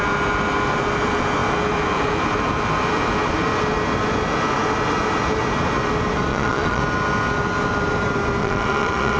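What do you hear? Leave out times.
Honda CBR1000RR inline-four engine running hard at nearly constant high revs in a high gear, heard from the rider's position with wind rush over the fairing.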